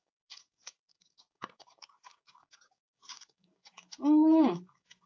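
Raw garlic cloves being chewed, with faint scattered crunches. About four seconds in comes a short hum from the eater, dipping a little in pitch, the loudest sound here.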